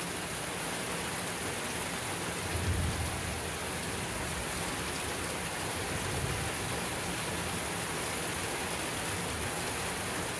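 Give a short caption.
Heavy rain pouring steadily onto pavement in a thunderstorm, a dense even hiss.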